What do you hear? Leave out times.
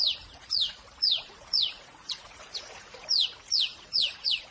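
Orange-headed thrush (anis merah) singing.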